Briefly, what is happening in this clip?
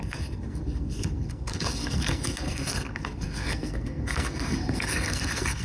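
A sheet of origami paper being folded and creased by hand: continuous faint rustling and crinkling, broken by many small sharp crackles and clicks as the folds are pressed and the paper is turned.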